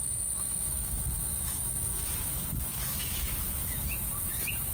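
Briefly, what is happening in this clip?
Garden ambience.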